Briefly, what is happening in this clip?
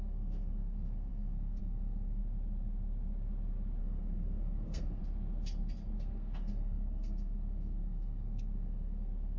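Earthmoving machine's engine running steadily, with light clicks and clinks now and then.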